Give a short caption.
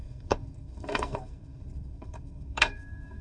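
Hydraulic floor jack being pumped by its long handle to lift a vehicle: scattered sharp metal clanks and clicks from the handle and jack.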